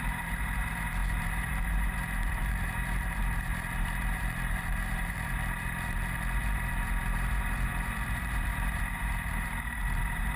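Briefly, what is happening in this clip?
Motorcycle engine running steadily under way.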